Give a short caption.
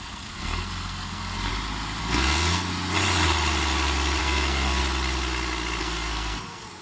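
Deutz-Fahr AgroSun 120 tractor engine with a straight-through exhaust, working hard to drag two trailers out of soft ground.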